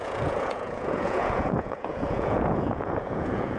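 Skateboard wheels rolling over concrete, a steady rumble with a few sharp clicks scattered through it.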